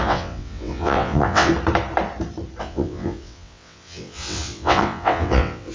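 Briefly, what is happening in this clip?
Irregular hard plastic clicks and knocks as the top cover of a Husqvarna 236 chainsaw is handled and pressed into place on its housing, the saw's body knocking on a wooden table, with a couple of short pauses.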